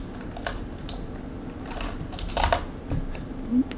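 A few faint, scattered keystrokes on a computer keyboard, typing code at a slow, uneven pace.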